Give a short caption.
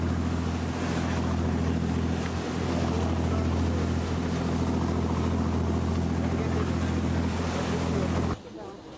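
A boat's inboard engine running steadily under way, an even low drone.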